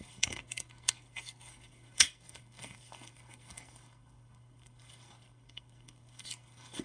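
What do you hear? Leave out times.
Nylon webbing straps of a tactical bandolier rustling while their plastic buckles and slide adjusters are handled, with a few sharp clicks.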